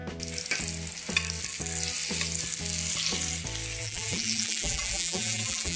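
Stuffed bitter gourds (karela) frying in hot oil in a pan, sizzling steadily. The sizzle gets louder a little under half a second in as the lid comes off, with light clicks of tongs turning the gourds.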